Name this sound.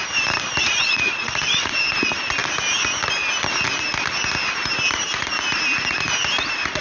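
firecrackers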